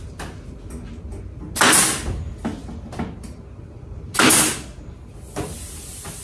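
Staple gun fired twice, about two and a half seconds apart, each shot a sharp bang with a short ring as it drives a staple through the aluminum roof skin into the camper's wooden framing. A few faint clicks come between the shots, and a faint high hiss starts near the end.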